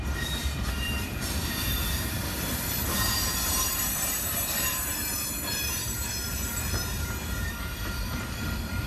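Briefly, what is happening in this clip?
EMD diesel road-switcher locomotives rumbling past at close range.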